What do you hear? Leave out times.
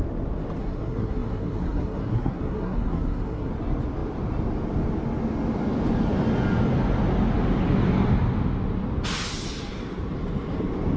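Express train running, heard from the open door of an ICF sleeper coach.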